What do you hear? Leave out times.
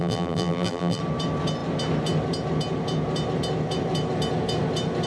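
Diesel locomotive's engine running steadily as it pulls a freight train slowly, with its bell ringing in a steady rapid rhythm.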